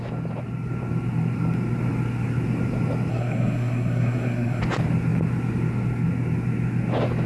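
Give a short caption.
Steady low hum of running aquarium equipment, with a few sharp clicks and knocks.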